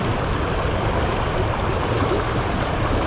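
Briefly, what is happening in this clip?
Shallow river flowing over a rocky riffle: a steady, even rush of running water.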